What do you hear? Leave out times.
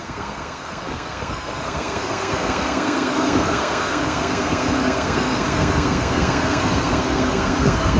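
Alstom NS-16 rubber-tyred metro train running, heard from inside the car.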